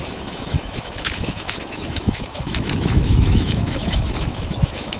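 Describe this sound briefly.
Rubbing and scraping against rough tree bark, with scattered short clicks and taps.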